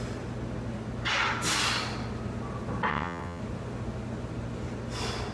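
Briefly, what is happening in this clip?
A lifter's heavy, forceful breathing between reps of a heavy barbell back squat.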